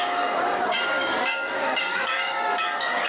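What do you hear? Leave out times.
Brass temple bells struck again and again, their ringing tones overlapping, over the constant chatter of a large crowd.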